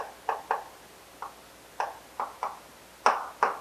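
Chalk writing on a chalkboard: a string of quick, irregular taps and short strokes as the letters are put down, with two longer scrapes a little past three seconds in.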